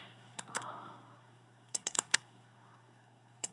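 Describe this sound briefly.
Computer keyboard keys tapped in small clusters of sharp clicks with pauses between, the tab key being pressed to indent paragraphs of text. A faint steady low hum sits underneath.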